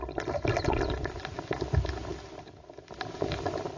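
Low underground rumbling with irregular knocks and crackles, picked up by a microphone lowered 22 m down a borehole. It is loudest at the start and dies down near the end. The uploader takes it for tunnel work deep underground: dynamite blasting and rock drilling.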